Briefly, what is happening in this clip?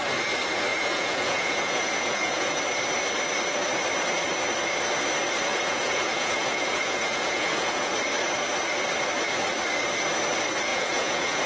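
Rotary bottle labeling machine and its bottle conveyor running at production speed on a bottling line.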